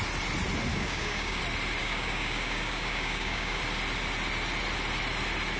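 Motor vehicle engine idling steadily, a constant low hum under an even hiss.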